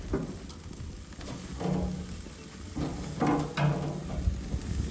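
Jerk chicken pieces sizzling on a grill just after their first turn, a steady frying hiss.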